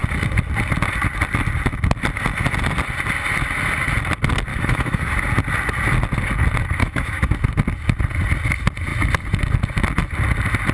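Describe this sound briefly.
Telemark skis running downhill through powder snow, heard from a camera mounted on the ski: a continuous loud rush of wind and snow over the microphone with a low rumble, dotted with many small knocks and rattles from the ski and binding.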